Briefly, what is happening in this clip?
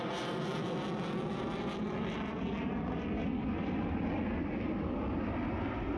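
Fighter jet flying past, a loud, continuous jet-engine noise whose tone slowly sweeps as the aircraft passes.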